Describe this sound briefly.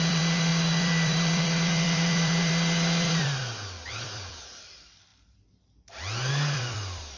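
Bosch GSS 2300 orbital sander motor switched on in a few short blips, each spinning up and coasting straight back down.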